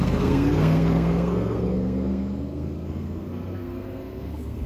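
Cars and a pickup truck driving close past, engines accelerating. The loudest pass comes about a second in, and another engine climbs steadily in pitch near the end.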